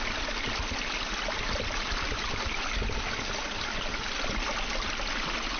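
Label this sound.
stream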